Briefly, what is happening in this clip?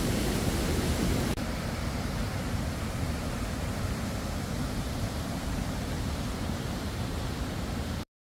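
Steady rushing of a waterfall cascading over rock ledges.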